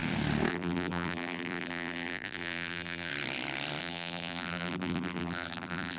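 Several MX1-class motocross bikes racing, their engines revving up and down as the riders accelerate, shift and jump. The sound breaks off for an instant about two and a half seconds in.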